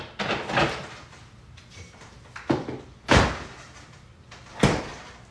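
Knocks and thuds from things being shifted around in a refrigerator while its door is handled, with two heavier thuds at about three and a half and five seconds in.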